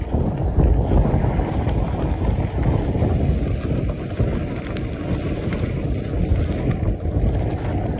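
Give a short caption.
Steady wind rumbling and buffeting on the microphone of a mountain bike under way on a dirt track, with the bike's rolling noise mixed in.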